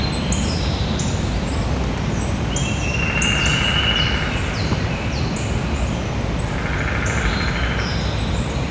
Soundscapes > Nature
Field Recording. Woods in North Georgia, United States. Birds chattering. Woodpecker. Recorded on April 7th, 2025 with iPhone 11, version 16.2 using Voice Memos application. No additional devices used in recording, no microphones, mufflers, etc. No editing, No modifications, Pure sound, Pure nature. Low rumbling white noise, distant but feint ambiance of traffic--but doesn't really take away from the relaxing vibe of the grove.